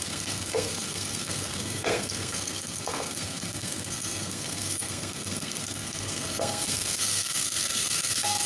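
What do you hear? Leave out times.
Sliced onions frying in hot oil in an aluminium pressure cooker.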